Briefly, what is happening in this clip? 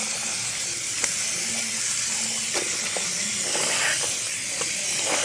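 Tap water running steadily into a bathroom wash basin, with scattered clicks and knocks of things being handled at the sink.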